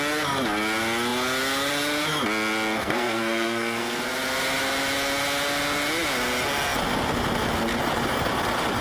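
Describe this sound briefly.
Yamaha RX-King 135cc two-stroke single-cylinder motorcycle engine accelerating hard through the gears, its buzzing note climbing in pitch and dropping back at each shift.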